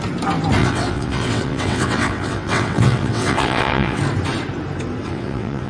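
Hands handling a mobility scooter's seat and armrest: a light knock near the start, another about two and a half seconds in, then a sharp clack just after it that is the loudest sound, with a brief ring, over a low steady hum.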